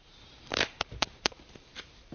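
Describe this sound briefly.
Footsteps and light knocks.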